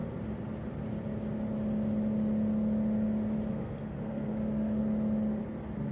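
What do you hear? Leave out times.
Dodge Charger V6 and its tyres heard from inside the cabin while cruising at highway speed: a steady drone with a strong low hum that breaks off briefly a few times.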